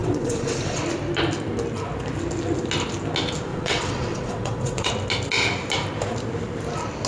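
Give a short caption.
Spatula scraping a thick, sticky jaggery-and-ghee wheat dough (sukhdi) out of a steel pan onto a steel plate.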